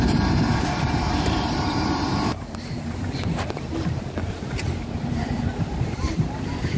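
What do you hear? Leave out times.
Outdoor crowd noise with voices and a steady hum.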